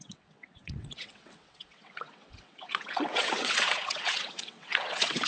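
Splashing of feet wading through shallow seawater, in two spells about three and five seconds in. Before that, only faint small clicks and a knock while a plastic bottle sits submerged, filling with seawater.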